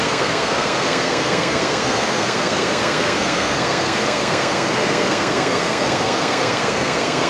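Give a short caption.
Steady, even hiss at a constant level, with no other sound standing out.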